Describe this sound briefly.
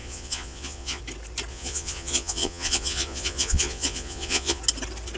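Shrimp in a thick garlic-butter, tomato and Coca-Cola sauce simmering in a nonstick frying pan, giving faint scattered pops and crackles.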